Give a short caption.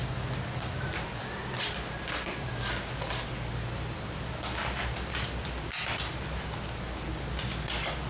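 Playing cards being handled in a card flourish: a scattering of sharp snaps and clicks.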